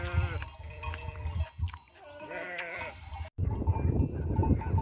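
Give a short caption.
A flock of sheep bleating, many overlapping calls one after another.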